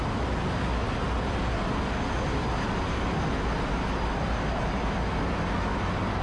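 Constant machinery din of a large ship's engine room, where a MAN B&W two-stroke main engine and Hyundai Himsen diesel generators are installed: a dense, steady roar with a deep low hum underneath and no let-up.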